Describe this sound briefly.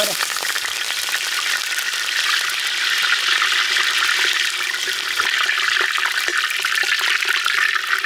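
Curry leaves sizzling and crackling vigorously in hot coconut oil in a wok, with dense spattering pops that keep up as they fry.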